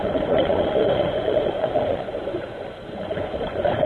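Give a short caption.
Muffled underwater sound through a waterproof camera housing.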